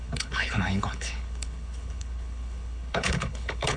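Brief murmured vocal sound about half a second in, then a quick cluster of clicks and handling noise near the end as a pair of glasses is taken off and swapped, over a steady low hum.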